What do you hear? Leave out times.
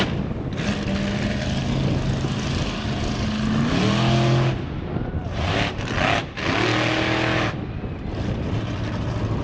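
Monster truck engines running loud on the track. One holds a steady note.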